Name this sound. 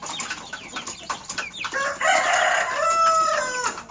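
chicken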